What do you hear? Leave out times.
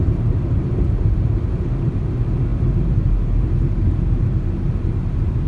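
A car driving along the road: steady low rumble of road and tyre noise with the engine underneath.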